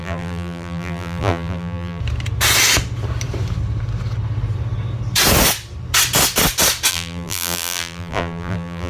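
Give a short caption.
Short hissing spray bursts, about eight of them.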